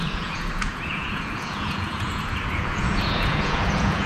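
Steady outdoor background noise with a low rumble, and a few faint, short bird chirps.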